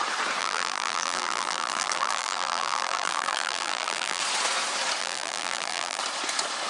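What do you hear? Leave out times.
Miniature railway train running along the track: the steady rumble of small wheels on the rails.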